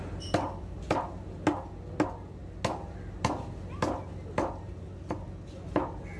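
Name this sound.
cleaver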